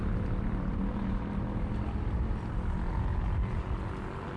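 Steady low motor drone with a rough rumble underneath, a little louder about three and a half seconds in.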